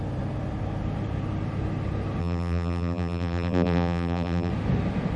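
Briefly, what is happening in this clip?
Car engine running, heard from inside the cabin as a steady low hum.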